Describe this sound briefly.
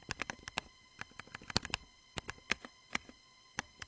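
Typing on a Trident40 40% mechanical keyboard with Durock JWK Semi Silent linear switches (62 g) and Drop MT3 Operator keycaps.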